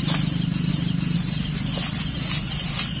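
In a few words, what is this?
insects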